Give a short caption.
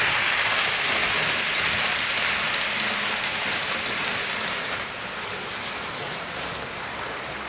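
Hornby OO gauge Class 390 Pendolino model train running on the layout track: a steady hiss of the motor and wheels rolling on the rails.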